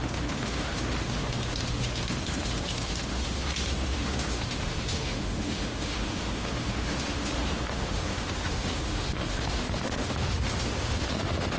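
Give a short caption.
Steady rain falling and pattering on hard surfaces.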